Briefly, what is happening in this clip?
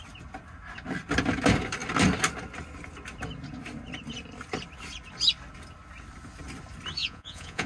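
Newly hatched chicks peeping in short, scattered high calls, with handling rustles and clicks.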